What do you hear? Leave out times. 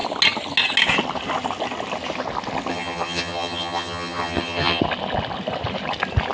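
Potato and fish curry boiling in a steel karai while fried katla fish pieces are slid in from a steel plate.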